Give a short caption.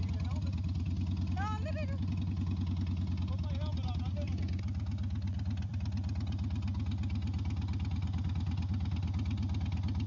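Motorcycle engine idling steadily, with an even low pulse throughout.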